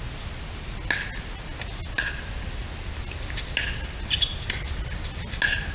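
Pickleball paddles hitting the plastic ball during a doubles rally: a run of sharp pops at uneven spacing, quickening to several in a row near the middle, with the loudest pair a little before the end.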